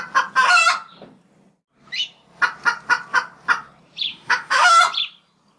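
A chicken cackling in two rounds of short, sharp clucks, each round ending in a longer drawn-out call.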